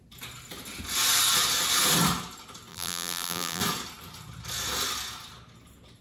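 Mesh roller shade being raised by its pull chain, the chain and clutch mechanism rattling in three pulls; the first two pulls are longest and loudest.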